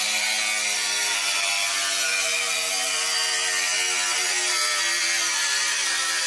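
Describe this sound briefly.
Handheld pneumatic metal-cutting tool running steadily as it cuts through a diamond plate sheet, its pitch sinking slowly as it works.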